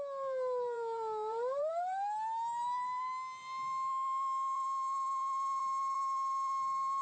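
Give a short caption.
A restored Edwards Model F electric siren wailing, very loud and high-pitched. It holds a steady high tone.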